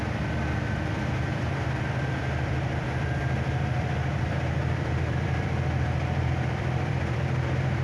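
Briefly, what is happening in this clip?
Cabin noise of a Stagecoach Gold bus on the move: a steady low engine drone with road and tyre noise at an even speed.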